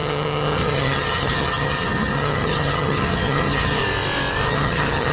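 Parkside 140-watt disc sander running steadily with a slightly wavering whine, a round piece of epoxy resin held against its spinning sanding disc for rough shaping. A single short click about half a second in.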